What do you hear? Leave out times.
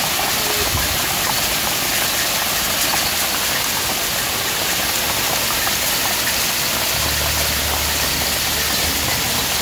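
Heavy hail and rain falling steadily on gravel and grass: a dense, even hiss peppered with the small ticks of hailstones landing.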